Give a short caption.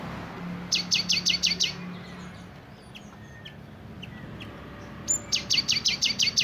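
Cinereous tit (gelatik batu) singing.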